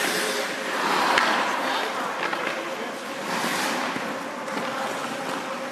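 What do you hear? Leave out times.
Ice hockey practice on a rink: skate blades scraping and hissing on the ice in turns and stops, with sharp knocks of pucks and sticks against the goalie's pads and the ice, over a steady hum.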